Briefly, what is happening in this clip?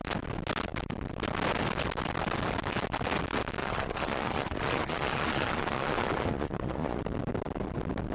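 Storm-force wind gusting across the microphone.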